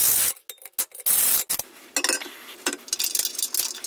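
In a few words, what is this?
drill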